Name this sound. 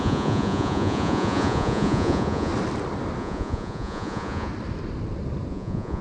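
ocean surf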